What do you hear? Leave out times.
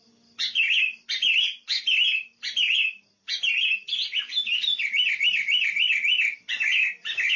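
Sooty-headed bulbul (kutilang) singing energetically in rapid runs of short, bright chirping notes, broken by brief pauses.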